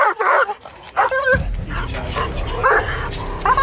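German Shepherd barking in about five short, high, yelping barks as it lunges on the leash toward the bite-sleeve decoy. From about one and a half seconds in, a steady low rumble runs under the barks.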